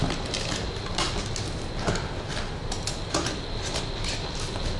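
Knife cutting the packing tape on a cardboard shipping box: an irregular run of short, sharp scratches and clicks.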